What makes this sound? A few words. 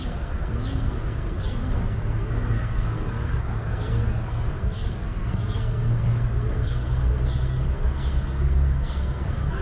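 cat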